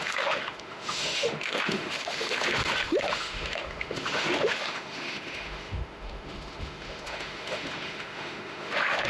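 Small hooked trout thrashing at the surface of shallow water as it is played in on a fly line, with irregular splashes and sloshes throughout.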